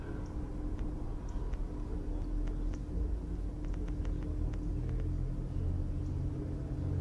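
Steady low electrical hum of room tone, with a scattering of faint, irregular clicks.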